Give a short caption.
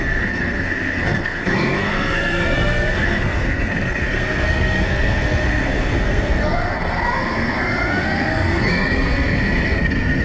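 Arrma Kraton 6S RC car's brushless motor and drivetrain whining, its pitch sweeping up and down several times as it accelerates and slows, over a steady rush of wind and tyre noise on the road surface.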